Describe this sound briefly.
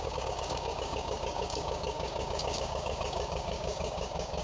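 Small 1948 Case VA tractor's four-cylinder engine idling steadily.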